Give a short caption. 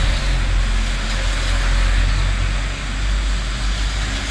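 Rain on a wet street with a car driving past, its tyres hissing on the wet road and a deep engine rumble that swells and fades.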